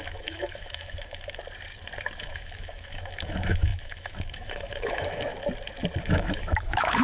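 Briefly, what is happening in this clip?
Seawater sloshing and splashing over a camera as it rides the surface and dips under, with muffled underwater sound in between.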